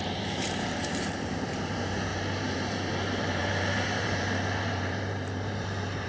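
A farm vehicle's engine running with a steady, even low hum that holds one pitch throughout.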